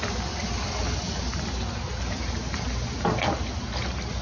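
Steady low outdoor background rumble, with a short, high pitched squeak or call about three seconds in.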